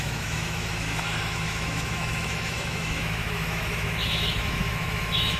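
Eicher Pro 6025T tipper truck's diesel engine running at a steady raised speed while its hydraulic hoist lifts the loaded dump body. Two short high beeps sound near the end.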